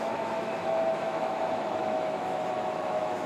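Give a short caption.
Keihan 3000 series electric train running at speed between stations, heard from inside the passenger car: a steady rolling rumble of wheels on rail with a few faint held tones.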